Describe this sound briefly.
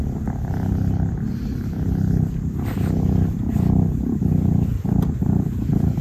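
Domestic cat purring close to the microphone: a faint, low, continuous rumble that swells and dips with each breath.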